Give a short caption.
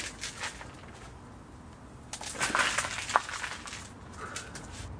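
Handfuls of potting compost dropped into a plastic plant pot and pressed down by hand, making a crumbly, gritty rustle. It comes in two spells.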